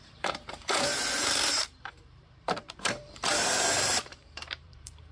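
Cordless power driver spinning in two short runs, each just under a second, backing out the 5/16 in shoulder bolts that hold the engine shroud, with a few light clicks of the socket and bolts between.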